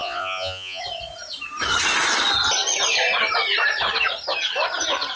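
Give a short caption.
Small birds chirping constantly, broken by about five short loud bursts from two domestic turkey toms strutting in full display.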